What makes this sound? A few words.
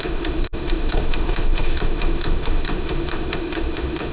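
ticking sound effect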